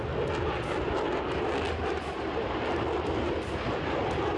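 Fighter jet engine during a fast, high-G display pass: a loud, steady jet rumble with a crackling edge.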